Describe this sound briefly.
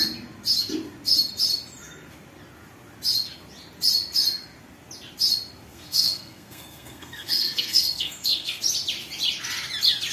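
Birds chirping.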